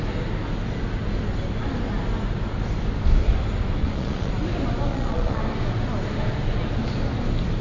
Houli Station, Taichung City - In the station hall
In the station hall
Taichung City, Taiwan